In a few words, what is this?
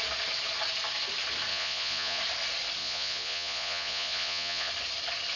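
frying chicken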